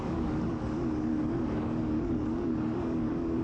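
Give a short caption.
Racing hydroplane's engine running at full speed, heard on board over rushing wind and spray. The engine note is steady.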